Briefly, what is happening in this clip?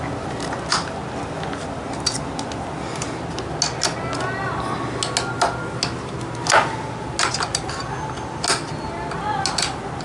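Irregular sharp metallic clicks and taps of an Allen wrench working screws loose and small metal parts being handled while a scooter mudguard bracket is unbolted, with a few louder knocks.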